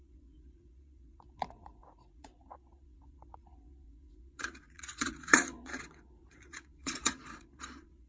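Handling noises: a few light clicks, then a run of short rustling, rattling bursts in the second half.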